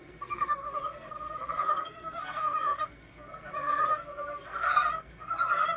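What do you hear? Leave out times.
A chorus of frogs, newly woken in early spring, calling over one another with rapid, pulsed croaks. The chorus swells and dips in loudness.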